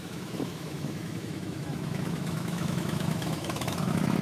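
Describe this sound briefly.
Supercharged hot-rod engine with Holley carburettors running with a steady low note.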